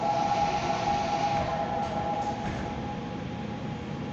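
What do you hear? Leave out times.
Seoul subway car doors closing.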